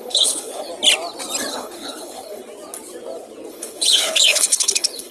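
Caged budgerigars chirping and chattering, with low cooing underneath. Sharp chirps stand out about half a second and a second in, and a loud rapid burst of short sharp notes or wingbeats lasts about a second, around four seconds in.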